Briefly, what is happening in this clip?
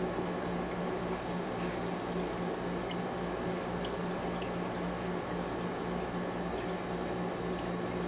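Aquarium water trickling and splashing steadily from the tank's filter circulation, over a constant low hum.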